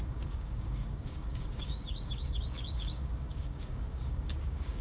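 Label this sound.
bird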